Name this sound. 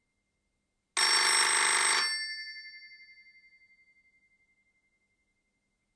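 telephone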